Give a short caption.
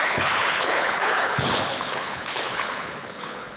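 Murmur of spectators echoing in a sports hall, with scattered sharp clicks of a table tennis ball.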